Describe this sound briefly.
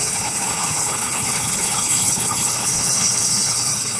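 Simulated locomotive engine sound from an MRC Sound and Power 7000 controller's loudspeaker.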